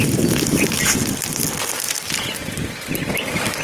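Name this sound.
duck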